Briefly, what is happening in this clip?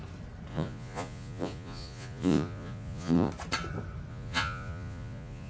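Steel tire levers clinking and scraping against the chrome rim and spokes of a motorcycle wheel while the tire is worked over the rim by hand. The metallic clinks come at irregular intervals and some ring briefly.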